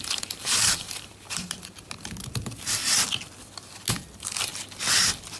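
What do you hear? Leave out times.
Large steel circlip being worked into the groove of an ATV clutch drum.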